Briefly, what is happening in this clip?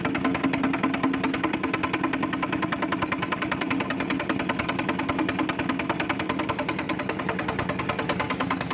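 An engine runs steadily and loudly.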